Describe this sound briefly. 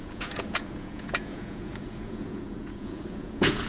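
A few light clicks.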